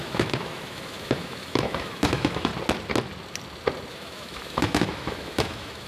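Aerial fireworks shells bursting: an irregular series of about a dozen sharp bangs, some in quick pairs, with a short lull a little past halfway before the bangs resume.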